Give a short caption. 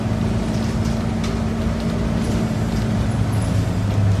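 Scania DC9 nine-litre six-cylinder diesel of a Scania K94UB bus with ZF automatic gearbox, heard from inside the cabin, running steadily under way.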